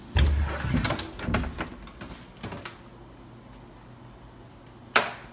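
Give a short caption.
Wooden closet door being handled and opened.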